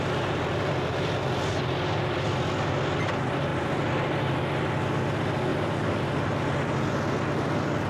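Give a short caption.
John Deere 5405 turbo-diesel tractor engine running steadily at high power, loaded by a heavy plough.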